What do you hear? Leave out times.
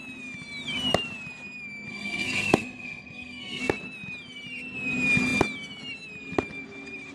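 Pyrotechnic display.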